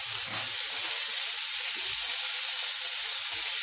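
Pork loin steak and freshly added red onion rings sizzling steadily in hot oil in a stainless steel frying pan, with a few faint knocks in the first half.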